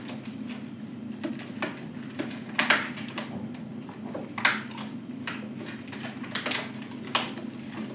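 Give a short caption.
Stiff plastic packaging tray being handled and pried open.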